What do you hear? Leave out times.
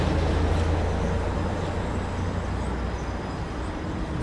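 Electric tram pulling away along street track.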